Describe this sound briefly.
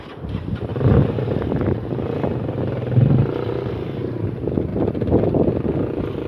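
Firefighting helicopter flying over.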